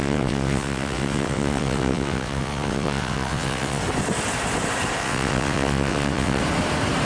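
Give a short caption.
Steady rumble of wind buffeting the microphone of a camera on a moving vehicle, mixed with road and traffic noise.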